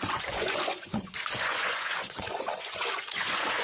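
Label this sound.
water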